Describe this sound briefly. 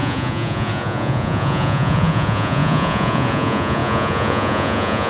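A pack of hobby stock race cars running laps on a short oval, their engines blending into one continuous drone that swells and eases as the cars come round.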